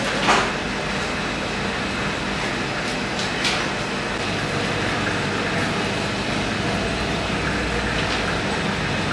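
Steady mechanical hum of kitchen machinery, an electric dough sheeter's motor or the extraction fan, with a light knock about half a second in and another near four seconds.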